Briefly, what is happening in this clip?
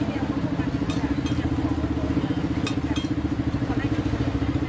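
A steady low engine-like drone runs throughout, with scattered light metal clicks and scrapes of a spatula and fork on a flat steel roti griddle.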